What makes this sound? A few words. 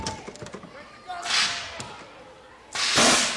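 tennis ball cannon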